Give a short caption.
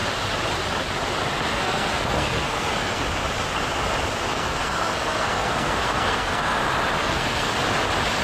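Wind buffeting the microphone on a ski slope: a steady, loud rushing noise with an uneven low rumble underneath, swelling slightly now and then.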